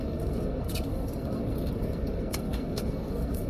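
Steady low rumble inside a car, with a few faint sharp clicks of someone eating chicken wings.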